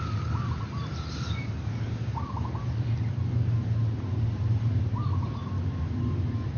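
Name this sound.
bird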